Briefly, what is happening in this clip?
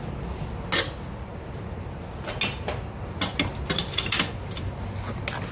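Metal clinks and clanks of a large pipe wrench knocking against red-hot steel tong stock clamped in a vise while it is fitted and turned to twist the bar.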